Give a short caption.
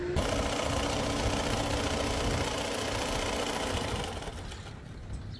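Electric-motor-driven sewing machine stitching heavy tent cloth.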